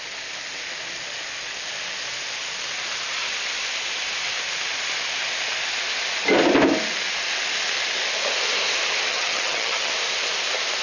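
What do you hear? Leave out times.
Chicken and potato slices sizzling loudly on a hot griddle plate.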